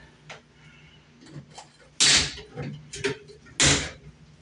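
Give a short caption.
Hand tools and wires clicking, clinking and scraping against a metal ceiling electrical box as pliers work the wires, in irregular sharp knocks.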